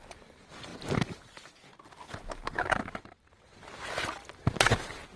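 Lake ice being chipped and scraped with a metal bar: irregular crunching and scraping of ice and snow, with a sharp knock about four seconds in.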